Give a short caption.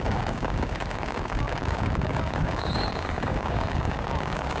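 Steady patter of rain throughout.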